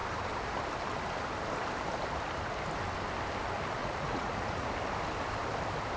Kerkerbachtal, Hofen, Deutschland - Kerkerbach creek ambience
small river / creek Kerkerbach near village Hofen, water flow from about 5m above, below trees
(Sony PCM D50, Primo EM272)